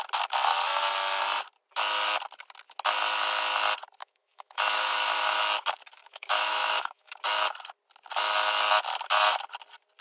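Brother electric sewing machine stitching in about seven short bursts, its motor whirring with a steady pitch while each run lasts, stopping and starting with brief gaps between.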